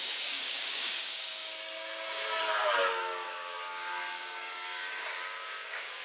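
A vehicle passing by: a steady hiss with a hum whose pitch drops as it goes past, loudest about two and a half seconds in.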